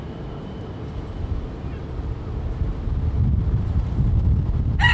Binckhorst, L' Aia, Paesi Bassi - Binckhorst's cock guarding
The cock was being pretty loud, the wind as well. You can also hear a plane flying, a scooter, a car and a train going by. I used my Zoom H2n.